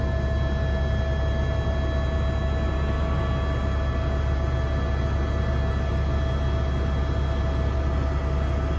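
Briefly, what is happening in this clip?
Helicopter in steady flight heard from inside the cabin: a constant loud low rotor-and-engine drone with several steady high whining tones on top.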